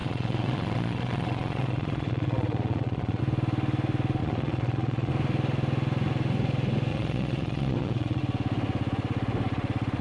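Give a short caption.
Motorcycle engine running under way during a ride, a loud, steady drone whose pitch stays nearly constant.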